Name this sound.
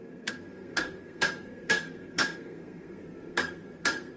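hammer and anvil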